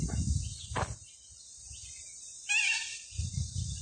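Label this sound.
footsteps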